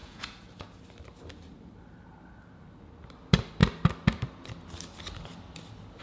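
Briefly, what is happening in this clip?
Cardboard and paper packaging handled on a table.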